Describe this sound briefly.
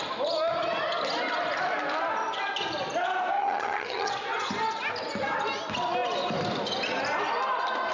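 Basketball game in a sports hall: the ball bouncing on the wooden court and voices calling out, echoing in the large room.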